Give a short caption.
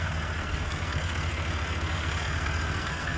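Toyota LandCruiser 79 series engine running low and steady as the 4WD crawls down a steep, rutted dirt track.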